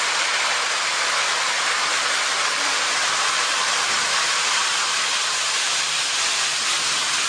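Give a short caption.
Tin-plate O-gauge electric model trains running on three-rail metal track: a steady rolling rattle of metal wheels on the rails.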